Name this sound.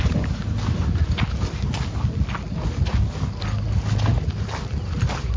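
wind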